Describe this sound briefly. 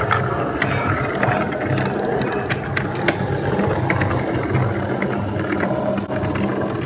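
00 gauge model train running along the track.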